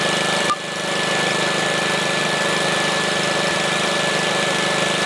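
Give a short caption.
Wisconsin ABS single-cylinder air-cooled engine running steadily, driving a generator.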